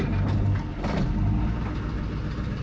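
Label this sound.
truck engine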